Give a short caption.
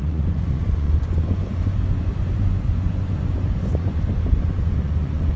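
Steady low rumble of engine and tyres, heard from inside the cabin of a car driving along a road.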